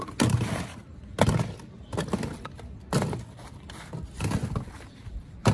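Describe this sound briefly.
Dry wooden sticks knocking and clattering as they are picked up, handled and dropped, a series of irregular sharp knocks.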